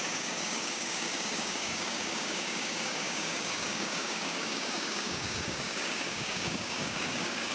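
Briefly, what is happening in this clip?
Waterfall pouring onto rocks and into a plunge pool: a steady, loud rush of falling water.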